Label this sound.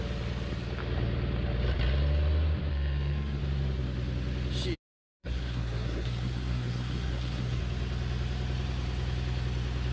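truck engine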